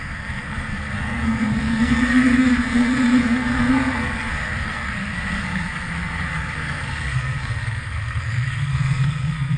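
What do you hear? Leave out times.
Snowboard sliding and scraping over packed snow on a run.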